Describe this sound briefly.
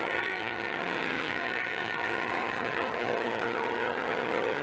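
600cc racing motorcycles passing through a corner, several engine notes overlapping, climbing and falling in pitch as the riders work through the gears.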